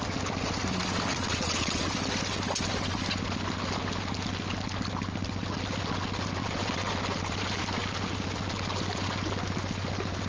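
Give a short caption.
Seawater gushing and churning up at the surface beside shoreline rocks, a steady pouring rush over a constant low hum.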